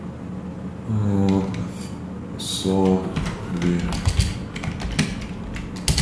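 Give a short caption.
Typing on a computer keyboard.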